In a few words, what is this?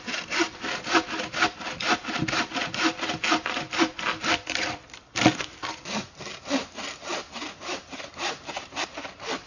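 hand saw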